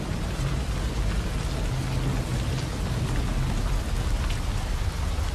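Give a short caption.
Heavy rain pouring steadily.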